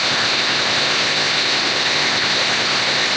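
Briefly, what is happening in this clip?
Steady, even background hiss of a voice-recording microphone, with a higher-pitched band in it and no other sound.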